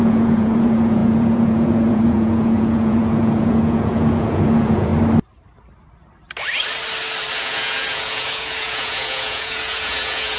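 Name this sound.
power sander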